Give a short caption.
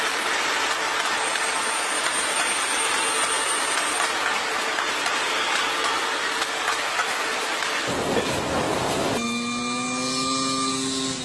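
Steady hiss of water spraying from an automatic train-wash gantry.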